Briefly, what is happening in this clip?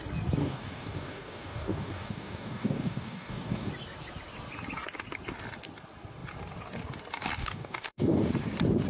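Wind buffeting the microphone in irregular low gusts.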